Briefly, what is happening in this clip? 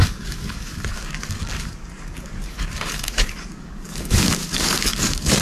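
A porcini (Boletus) mushroom being twisted and pulled out of spruce-needle litter by hand.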